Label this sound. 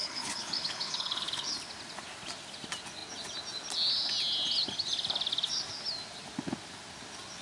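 horse hooves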